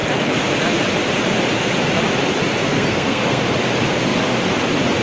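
Rushing stream tumbling over boulders, a steady, unbroken rush of white water.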